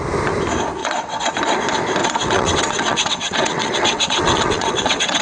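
Motion Pro steering-bearing puller's metal tube being twisted down by hand on a steering stem's thread: a steady metal rasping made of fine rapid ticks, with a faint high ring.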